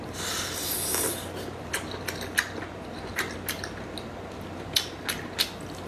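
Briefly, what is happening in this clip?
Close-up chewing and biting of skewered baby octopus, with frequent sharp wet clicks and smacks of the mouth.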